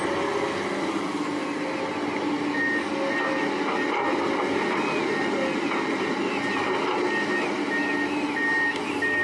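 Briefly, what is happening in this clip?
Long-reach excavator's diesel engine running steadily, with a few sharp knocks now and then.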